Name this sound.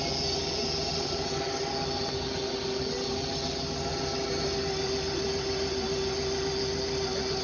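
car engine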